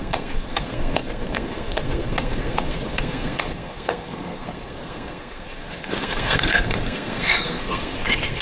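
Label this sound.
dough patting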